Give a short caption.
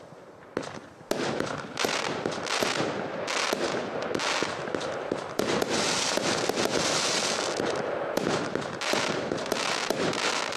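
Sturdy 2 The Max 100-shot compound firework cake (25 mm tubes) firing shot after shot in quick succession: sharp launch and burst bangs over a dense, steady crackle.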